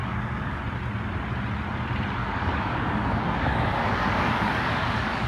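Road traffic: a steady low engine hum with the noise of a passing vehicle swelling about three and a half to four and a half seconds in.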